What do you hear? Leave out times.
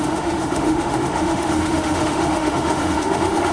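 Small single-cylinder oscillating (wobbler) live-steam model engine running fast and steady with an even mechanical chatter: it is running well and smoothly.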